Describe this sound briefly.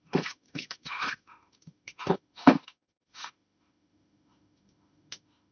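Kitchen knife cutting fish fillet on a wooden chopping board: short crunching and scraping strokes in bursts with pauses between.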